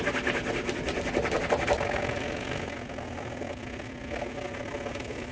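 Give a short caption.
Cloth rubbing briskly over the upper of an Asics Ultrezza 2 football boot, wiping off leftover shoe cream with rapid strokes.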